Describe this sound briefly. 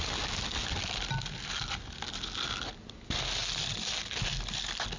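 Plastic cling film crinkling and tearing as it is pulled and pressed by hand onto the surface of chocolate glaze in a glass jug.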